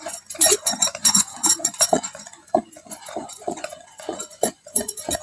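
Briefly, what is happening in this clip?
Batter being stirred by hand in a glass bowl.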